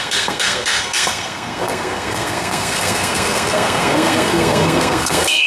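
A handful of sharp clicks, then a rumbling mechanical noise that builds over a few seconds. Near the end comes one loud metal baseball bat striking a fast pitched ball, with a short ringing ping.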